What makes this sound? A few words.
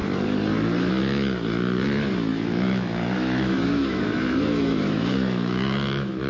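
motorcycle engine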